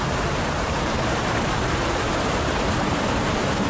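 Rocky mountain river rushing steadily over and between boulders in small cascades.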